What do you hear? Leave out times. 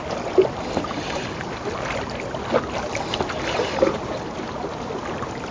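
Small waves lapping at the water's edge.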